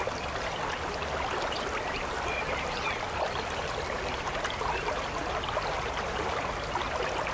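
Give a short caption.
River water running steadily, a continuous even rush of flowing water.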